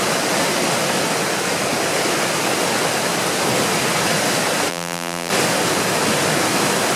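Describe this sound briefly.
Tidal rapids rushing steadily: whitewater breaking over the standing wave of Skookumchuck Narrows during a very large tidal exchange, an even roar with no letup.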